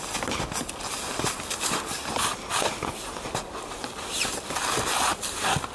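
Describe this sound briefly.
Irregular crunching and scraping in snow: a snow shovel digging and boots tramping around a bicycle stuck in the snow.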